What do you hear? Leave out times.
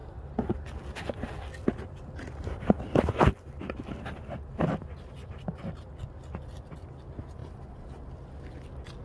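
Footsteps with scattered short knocks, clicks and scrapes on grass and leaf litter.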